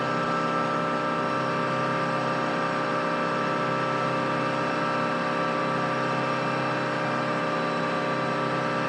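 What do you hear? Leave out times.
Steady whine and hum of a Pave Hawk helicopter's turbine power running, with several held tones.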